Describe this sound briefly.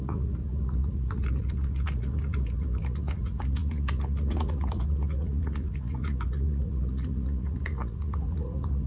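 A cat chewing and eating food from a wooden dish.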